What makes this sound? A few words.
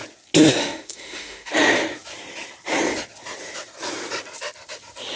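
panting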